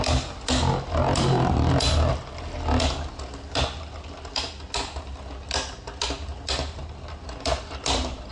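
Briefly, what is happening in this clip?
Two Beyblade spinning tops whirring on a plastic stadium floor, with sharp clacks as they hit each other and the stadium.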